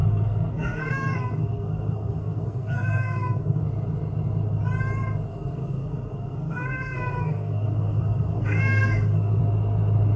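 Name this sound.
cat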